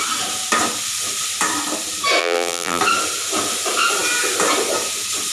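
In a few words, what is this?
stir-frying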